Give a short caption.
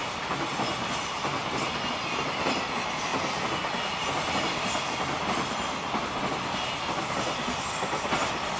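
JR Freight EF210 electric locomotive hauling a long container freight train past, wheels clattering over the rail joints.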